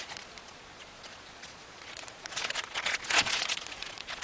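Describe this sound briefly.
Plastic food packaging crinkling in irregular bursts as cheese slices and sandwich thins are handled.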